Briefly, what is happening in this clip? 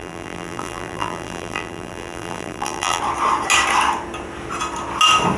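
Metal teaspoons stirring in red enamel mugs, clinking against the sides.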